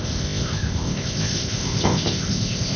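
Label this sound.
water tap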